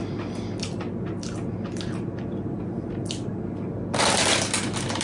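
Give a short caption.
Crisp crunching of fried gram-flour bhujia sev being chewed, as many small crackles.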